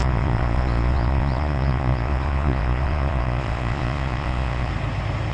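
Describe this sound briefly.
JR Shikoku 1000 series diesel railcar's engine running as the single car pulls away.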